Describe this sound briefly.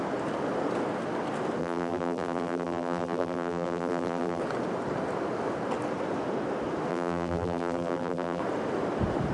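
Steady rush of river water running over rocks, an even hiss that doesn't change.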